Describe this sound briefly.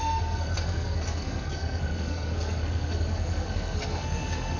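Loaded freight train's hopper cars and boxcars rolling past at steady speed: a continuous low rumble with wheels clicking over the rail joints. Short wheel squeals come through now and then.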